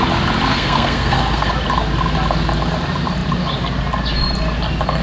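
Coffee poured in a thin, steady stream from a glass carafe into a ceramic mug, with a steady low hum underneath.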